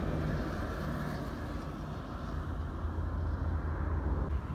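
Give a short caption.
Toll-road traffic: intercity coaches and cars driving past at speed, a steady low rumble of engines and tyres.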